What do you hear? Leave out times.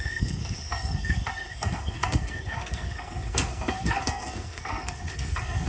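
Bullock cart drawn by a pair of oxen on the move.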